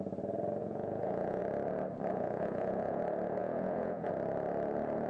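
KTM RC 125's single-cylinder four-stroke engine through an Akrapovic exhaust with the dB killer removed, pulling away and accelerating. It is too loud, dipping briefly twice.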